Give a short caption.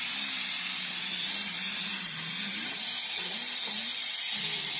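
Bonitec Handy Stripper Eco hand stripping tool running with a loud, steady hiss while it strips waste from a stack of die-cut cardboard sheets. The hiss stops sharply a few times and starts again after short gaps.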